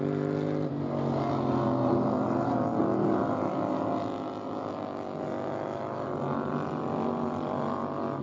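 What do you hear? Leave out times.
Several supermodified racing lawn mower engines running hard around a dirt oval.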